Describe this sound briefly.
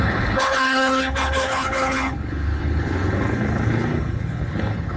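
Truck engines running with steady road noise.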